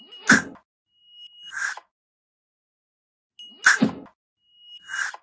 GIRARD Melissa 2020 2021 souffle
I create this sound with everyday objects ! It sounds mechanical and I love it.
Step by step :
- I recorded the sound of my inhaler
- I recorded a zip
- I duplicated it and slow it down
- I added the sound of a piece of metal against a mug
- I reversed all this sound
zip, pulling, pushing, draught, grind, industrial, metallic, zipper, robotic, acceleration, factory, push, mechanical